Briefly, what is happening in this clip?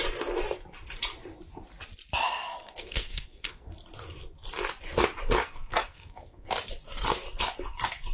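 Close-up chewing and biting of soy-sauce-marinated raw crab (ganjang gejang), a dense, irregular run of crisp crunches as the shell and meat are bitten through.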